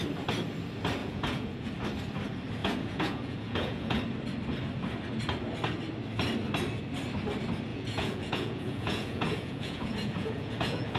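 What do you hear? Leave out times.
A freight train of cement tank wagons rolling past close by, its steel wheels clacking over the rail joints in a fast, steady rhythm.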